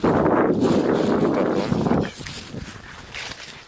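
A man's long, rough, tired sigh lasting about two seconds, then quieter breathing.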